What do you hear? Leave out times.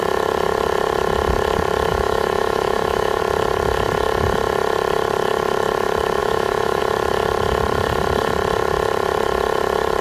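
Portable electric tyre inflator's compressor running steadily, a constant motor whine with a strong mid-pitched hum.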